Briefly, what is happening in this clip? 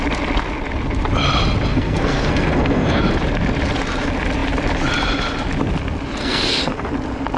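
Wind rushing over an action camera's microphone together with knobby mountain-bike tyres rolling over a dirt singletrack, a steady rough noise as the e-bike runs along the trail.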